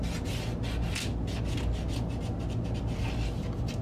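Paper and cardboard from a vinyl record package, insert and jacket, sliding and rubbing against each other: a run of short swishing scrapes, with one sharper scrape about a second in.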